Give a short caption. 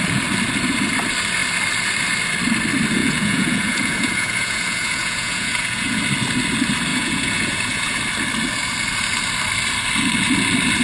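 Scuba diver's regulator breathing underwater.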